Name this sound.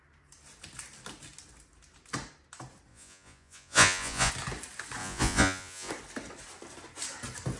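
packing tape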